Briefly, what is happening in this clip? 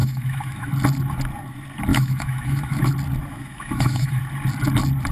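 Rowing shell (coxless pair) under way, heard from a camera on its deck.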